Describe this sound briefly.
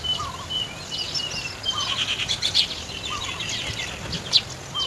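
Outdoor birdsong from several birds.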